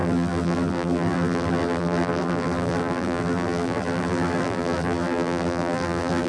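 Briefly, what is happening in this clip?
Large helicopter flying low overhead, its rotor and engines running steadily and loudly.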